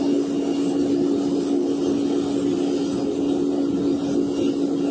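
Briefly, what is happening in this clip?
A melting furnace running at full fire: its burner and air blower make a steady roar with a constant hum.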